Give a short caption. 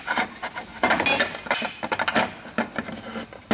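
Irregular metallic clicks and clinks from a VW Mk4 gear shifter assembly being worked apart by hand. The lever, its springs and the cast housing knock together as a screwdriver pries at them.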